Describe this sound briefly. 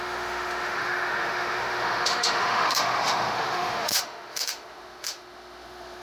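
Electric arc welding.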